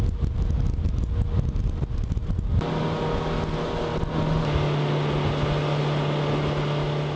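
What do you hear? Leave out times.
Yamaha 80 outboard motor running at speed, a steady drone over the rush of water from the hull and wake.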